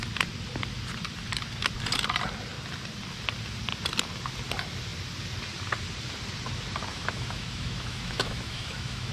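Scattered light clicks and knocks of climbing hardware, carabiners and rope being handled against a tree trunk, over a steady low rumble.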